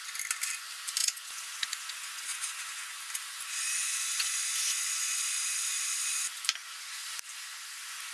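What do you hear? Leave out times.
Light metal clicks and ticks as a screw chuck is set into a four-jaw wood-lathe chuck.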